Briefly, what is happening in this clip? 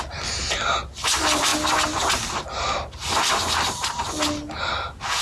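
A girl blowing on freshly painted fingernails to dry the polish.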